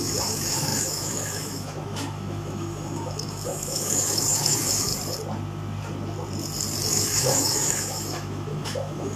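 OO gauge model locomotive's small DC motor running on the track, a buzzing whine that swells and fades about every three seconds as it passes close by. It runs cleanly now that the carbon has been cleaned off its commutator.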